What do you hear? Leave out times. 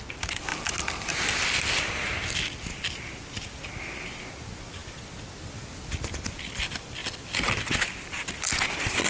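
A kitten batting and biting a piece of stiff plastic shirt-collar packaging: irregular crackles and sharp clicks.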